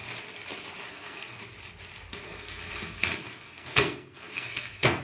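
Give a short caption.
Plastic parcel packaging rustling and crinkling as it is opened by hand, with three sharp crackles.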